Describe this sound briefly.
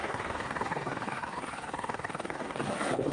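Eurocopter AS-555 Fennec twin-turbine helicopter hovering low during takeoff. Its rotor beats steadily under a thin, high turbine whine.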